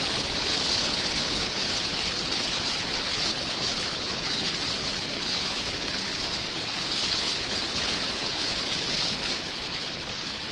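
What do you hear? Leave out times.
Air rushing over a small camera mounted under the wing of a flying model Cessna Corvalis, with its propeller noise blended in: a loud, steady hiss that does not change.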